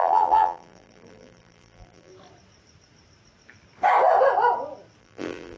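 A dog barking in three bursts: one at the start, a second about three and a half seconds in, and a weaker one about a second and a half after that.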